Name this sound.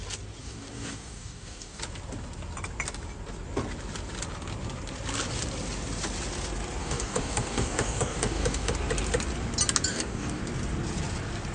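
street ambience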